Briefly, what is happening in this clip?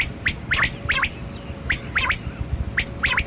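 Male rain quail (kali kirak batera) calling.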